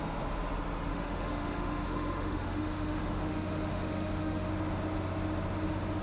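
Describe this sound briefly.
Ford TW-35 tractor's six-cylinder diesel engine running steadily while the tractor is driven, heard from inside the cab.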